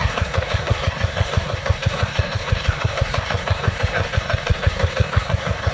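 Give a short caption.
Single-cylinder diesel engine of a converted hand tiller, powering a homemade rice harvester, running steadily with an even, regular beat.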